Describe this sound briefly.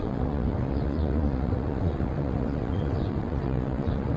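Steady hum of city traffic from the streets below, with small birds chirping often in short, quick calls.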